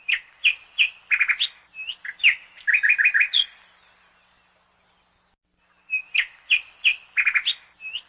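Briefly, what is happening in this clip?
A looped recording of bird chirping.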